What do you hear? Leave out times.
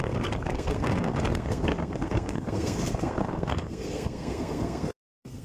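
Wind buffeting the microphone at the open door of a moving passenger train, over the running rumble and clatter of its wheels on the rails.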